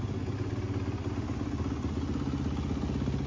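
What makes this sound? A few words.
motorcycle engine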